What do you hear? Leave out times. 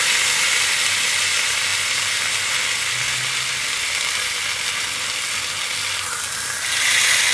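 Teriyaki-glazed smashburger patties sizzling steadily on a hot griddle plate.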